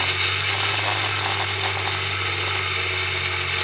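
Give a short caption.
Onboard sound of a small open-wheel oval racing car's engine running steadily, with a lot of rattle from the car and camera mount.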